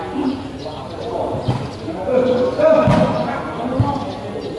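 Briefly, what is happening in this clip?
Spectators talking and calling out, with several sharp thuds of a volleyball being kicked and headed in play.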